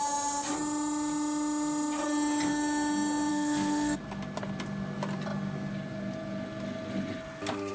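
Hydraulic hose workshop machines running: the steady, tonal hum of a hose crimping machine's electric motor and hydraulic pump. The tone changes abruptly about three and a half seconds in and again near the end.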